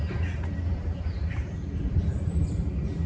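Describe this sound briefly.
Small birds chirping.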